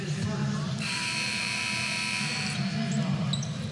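Arena horn sounding one steady blast of just under two seconds, starting about a second in, over a constant crowd murmur in the basketball arena.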